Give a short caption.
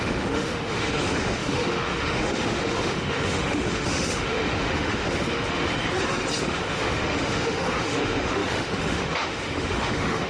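Steel wheels of a long coal train's hopper wagons rolling past on the track: a steady, loud rumble with the clickety-clack of wheels over the rail, and a few sharp clanks.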